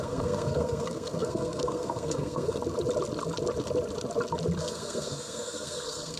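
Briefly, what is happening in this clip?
A scuba diver breathing through a regulator underwater.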